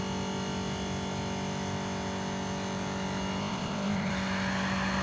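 An engine running steadily with a constant hum, and a rushing noise growing over the last second or so.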